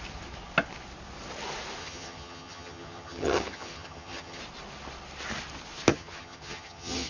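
Two sharp knocks about five seconds apart, with brief scuffing and rustling between them: a person shifting on dirt and handling things.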